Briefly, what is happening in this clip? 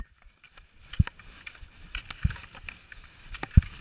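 Cross-country skis hissing over the snow track with the repeated knock of ski poles planting as the skier strides along.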